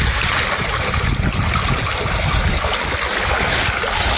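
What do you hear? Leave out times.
Steady low rumble of wind buffeting the microphone, with a few faint clicks of river stones and gravel being shifted by hand.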